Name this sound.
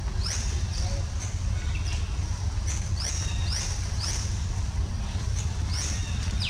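animal calls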